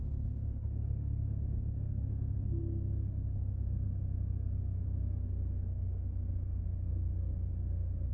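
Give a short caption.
KTM 1290 Super Adventure S's V-twin engine running steadily on the move under heavy wind and road noise, heard on board.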